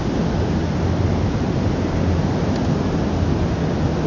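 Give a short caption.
Steady rushing of white water pouring over a low dam's spillway, an even noise that does not change.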